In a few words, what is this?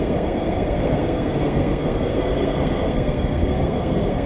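motorcycle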